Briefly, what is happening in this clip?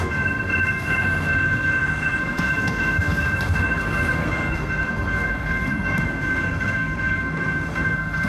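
A freight train rolling past, its cars running by with clickety-clack and several steady high tones held throughout.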